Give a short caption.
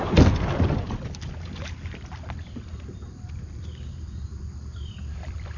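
Water splashing and rushing around a kayak in a shallow river.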